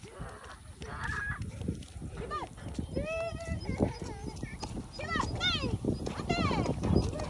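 High-pitched wordless voice calls, a run of rising-and-falling cries from about two and a half seconds in, over a steady low rumble.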